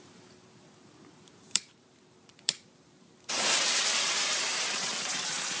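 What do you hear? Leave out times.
Two sharp clicks of a lighter being struck.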